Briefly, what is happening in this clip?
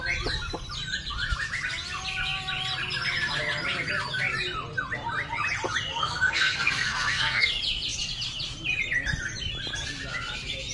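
Several caged white-rumped shamas (murai batu) singing at once, a dense, unbroken run of fast, varied whistled phrases.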